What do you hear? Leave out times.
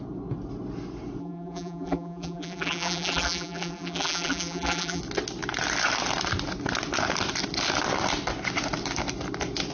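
Magic.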